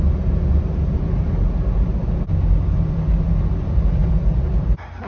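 Steady low rumble of road and engine noise inside a car cruising at freeway speed. It cuts off suddenly near the end.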